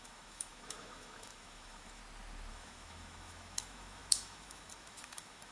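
Metal tweezers clicking against the plug of an Abus EC750 dimple lock and the small steel driver pins being picked out of it. A handful of short, sharp ticks are scattered through, the loudest about four seconds in.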